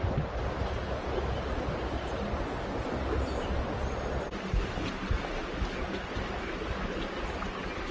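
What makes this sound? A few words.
ambient noise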